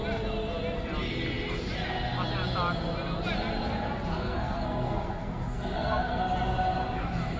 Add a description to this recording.
the event against nuclear power, Sony PCM D50 + Soundman OKM II